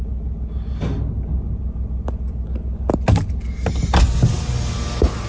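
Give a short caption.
Steady low rumble of a car's engine and road noise, heard inside the cabin.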